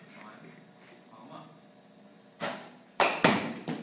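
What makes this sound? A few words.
baseball bat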